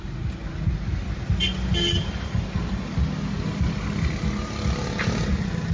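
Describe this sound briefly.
Street traffic: a continuous low rumble of passing motor vehicles.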